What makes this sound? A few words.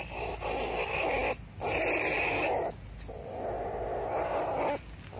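ferret-badger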